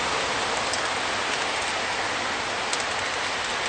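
Steady background noise with no clear source, with a couple of faint short ticks, one about a second in and another near the end.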